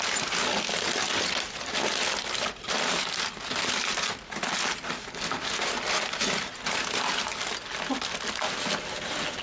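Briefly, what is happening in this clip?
Aluminium foil crinkling and rustling as a foil-wrapped parcel of cooked food is unwrapped and folded back by hand, in irregular crackly bursts that come and go.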